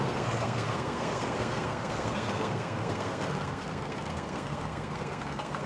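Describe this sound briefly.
Industrial paper-converting machine running steadily at production speed.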